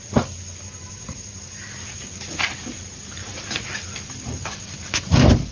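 Handling noises as garments are moved: scattered soft clicks and fabric or plastic rustles, with a louder rustle and thump about five seconds in. A faint steady high whine sits underneath.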